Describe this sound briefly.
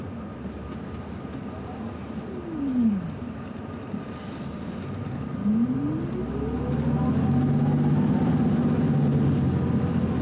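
Cummins ISM inline-six diesel and Allison automatic transmission of an MCI D4500CL coach running under way, heard from inside the bus.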